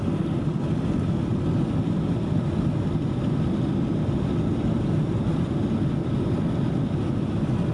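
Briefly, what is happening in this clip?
Boeing 737-900 jet engines and airframe heard from the cabin over the wing during the landing rollout.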